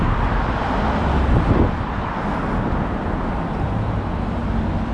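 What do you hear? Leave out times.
Steady road traffic passing close by on a busy city bridge, with a low rumble of wind on the microphone.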